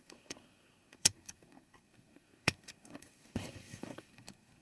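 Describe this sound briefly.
Plastic model-kit parts being snipped off a plastic sprue with side cutters.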